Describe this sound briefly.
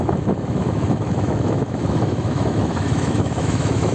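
Motorcycle running at riding speed, with rushing wind buffeting the microphone.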